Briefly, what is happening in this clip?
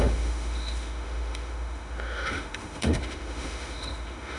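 Hand wire strippers cutting and stripping insulation from thin automotive wires.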